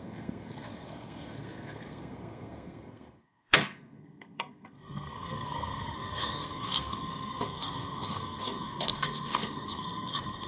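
A sharp click about four seconds in, then frozen strawberries and sugar being stirred with a spatula in an enamel saucepan: many small crackling, scraping clicks over a steady faint hum.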